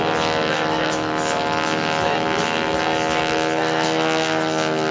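North American Harvard Mark IV trainer flying overhead, its Pratt & Whitney R-1340 Wasp radial engine and propeller running at power in a steady, loud drone made of many even tones.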